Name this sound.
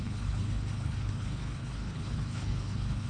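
machine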